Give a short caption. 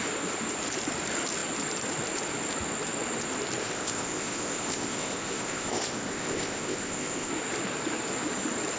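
Steady high-pitched insect drone.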